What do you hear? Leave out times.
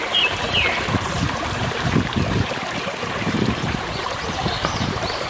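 Shallow stream water running and trickling over rocks.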